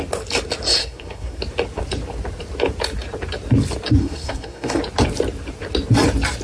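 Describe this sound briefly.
Close-miked eating sounds: chewing of rice and curry eaten by hand.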